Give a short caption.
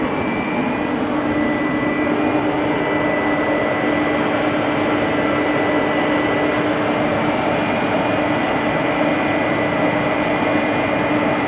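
A steady machine hum: a constant low tone with a fainter high whine over a noisy rush, unchanging in level.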